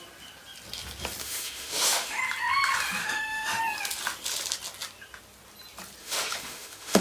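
A rooster crows once, about a second and a half long, in the middle. Around it come rubbing and scraping noises of pigment being worked on paper, and a sharp tap near the end, the loudest sound.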